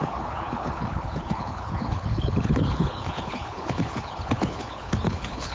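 Hoofbeats of a horse cantering on a sand arena surface: a run of dull thuds, growing louder about halfway through.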